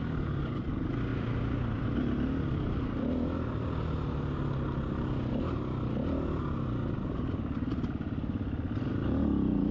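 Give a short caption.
Dirt bike engine running hard, its pitch climbing and falling continuously as the throttle is worked.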